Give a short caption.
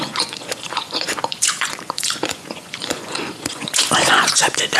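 Close-miked chewing of a grilled hot pepper cheese sub with crunchy potato chips in it: an irregular run of crisp crunches and wet mouth sounds.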